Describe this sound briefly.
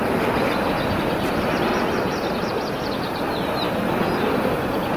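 Steady rushing wind at the foot of a large wind turbine whose rotor is turning.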